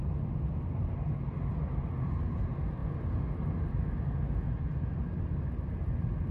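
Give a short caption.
Steady low rumble of an E4 series double-deck Shinkansen running along the line, heard from inside the upper-deck cabin.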